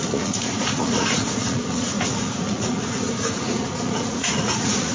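Light clicks and knocks of spools of fishing line being handled, a few separate taps, over a steady low electrical hum.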